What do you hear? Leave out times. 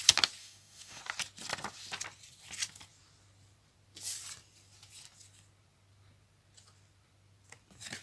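Paper leaflets being handled and their pages flipped.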